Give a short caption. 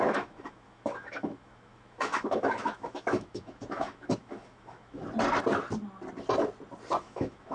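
Rummaging through a drawer of art supplies: irregular bursts of clattering, knocking and rustling as items are shifted about.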